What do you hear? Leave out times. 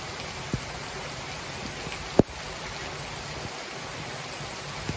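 Heavy rain falling steadily on a street and pavement.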